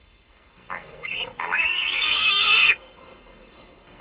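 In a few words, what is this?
pig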